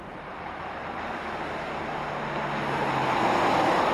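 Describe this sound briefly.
Chevrolet full-size hybrid SUV driving past on a paved road.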